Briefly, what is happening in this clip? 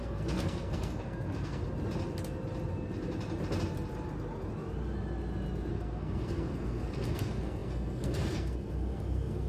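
Inside a Volvo B7TL double-decker bus on the move.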